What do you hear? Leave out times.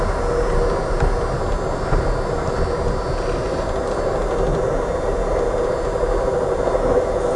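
Amtrak California Zephyr passenger train running at speed, heard from inside the car: a steady low rumble with a constant hum.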